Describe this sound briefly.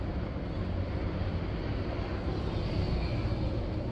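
Steady running rumble of a Hong Kong double-decker electric tram, its wheels on the rails, heard from on board.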